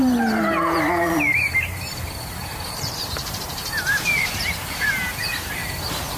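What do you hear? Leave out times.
A pack of grey wolves howling in chorus, several voices overlapping and gliding up and down in pitch.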